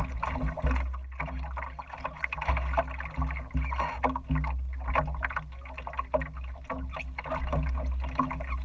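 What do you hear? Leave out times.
Water splashing and lapping steadily against the hull of a small sailing dory, with a deep rumble of wind on the microphone and irregular short splashes throughout.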